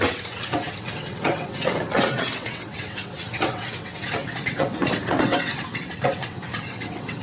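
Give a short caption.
Curved steel chaff-cutter blade blanks clinking and clattering against one another as they are handled and stacked, in quick irregular metallic knocks.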